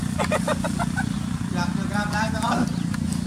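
Crinkling clicks of a plastic food bag being handled, then a goat bleating once for about a second in the middle, over a steady low hum.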